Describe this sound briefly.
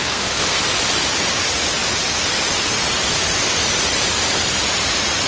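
Sandblaster nozzle blasting abrasive against a metal panel in a steady hiss, stripping old paint to bare metal.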